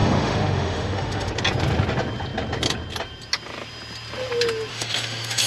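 Piper PA-28 light aircraft's engine running at idle, heard inside the cabin, then dying away about two and a half seconds in as it is shut down. A steady low hum stays, with a few sharp clicks near the end.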